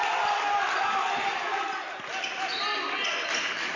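A basketball being dribbled on a hardwood gym floor during live play, repeated short bounces, with voices in the gym behind it.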